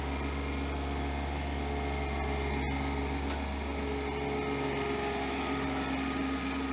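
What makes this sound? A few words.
diesel engine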